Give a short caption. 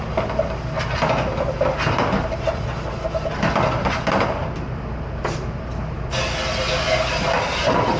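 Commercial pre-rinse spray nozzle hissing at full pressure.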